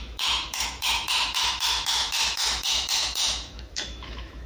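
A small hammer taps quickly, about four times a second, around a .50 BMG brass cartridge case with a steel ball bearing stuck inside. Each tap is a ringing metallic clink. The tapping stretches the brass so the ball comes loose. The run of taps stops about three and a half seconds in, and two single taps follow near the end.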